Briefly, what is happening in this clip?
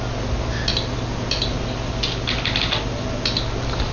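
Typing on a computer keyboard.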